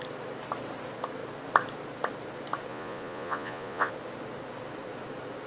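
Lips smacking: about seven soft, wet clicks, spread over three and a half seconds, against a faint steady hiss.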